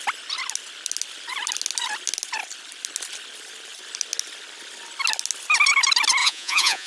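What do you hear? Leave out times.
A plastic bag wrapped over a hand crinkles and rustles in irregular bursts of sharp crackles as it rummages inside a hollow tree trunk after wild honeycomb.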